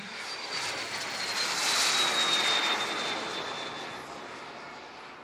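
Elite Aerosports Havoc RC turbine jet flying past: the jet roar swells to a peak about two to three seconds in and then fades, and its high turbine whine drops in pitch as it goes by.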